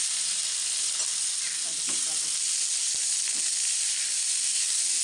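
Raw squid and shrimp, just added to hot oil with garlic and chili, sizzling steadily in a nonstick wok over a high flame. The seafood is stirred with a plastic spatula, giving a few light scrapes and taps against the pan.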